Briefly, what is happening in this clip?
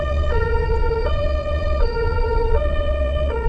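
German two-tone emergency vehicle horn (Martinshorn) alternating steadily between a high and a low note, heard from inside the vehicle.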